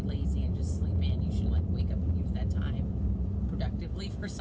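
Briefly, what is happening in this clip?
Steady low rumble of road and engine noise inside a moving car's cabin, with short bits of a woman's voice over it now and then.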